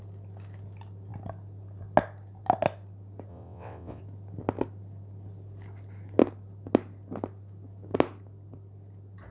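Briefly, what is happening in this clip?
Crunchy chips coated in cream being bitten and chewed close to the microphone.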